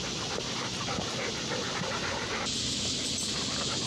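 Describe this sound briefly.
Labmaraner dogs (Labrador–Weimaraner mixes) panting on a walk, with scattered light crunches and steps on the trail.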